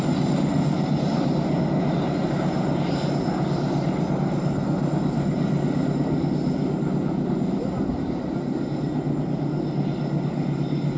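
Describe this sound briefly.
A freight train hauled by a diesel locomotive running by: a steady engine and rolling rumble that slowly grows fainter.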